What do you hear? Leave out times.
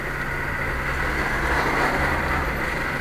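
A car passing close by.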